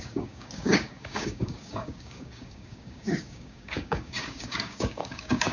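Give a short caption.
Six-week-old Cavalier King Charles Spaniel puppies playing with their mother dog: quiet dog noises and scuffling that come in short, irregular bursts.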